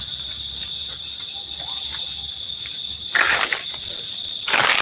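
Night insects chirring in a steady high-pitched chorus, with two short rustles of leaves and grass, one a little past three seconds in and a louder one near the end.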